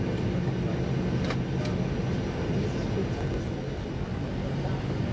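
Steady jet airliner noise, an even rush with a low hum under it. Two faint clicks come about a second in.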